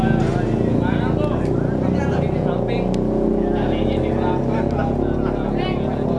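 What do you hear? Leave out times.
A group of young people chatting casually, their voices coming and going, over a steady low hum.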